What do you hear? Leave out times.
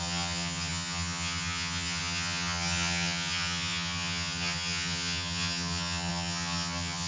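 Several BAE Hawk T1 jets' Adour turbofan engines running at taxi power: a steady, loud jet whine with a high whistle over a low rush.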